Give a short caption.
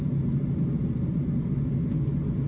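Steady, loud low rumble of an Airbus A330-300's engines and airflow heard inside the cabin over the wing during the climb after takeoff.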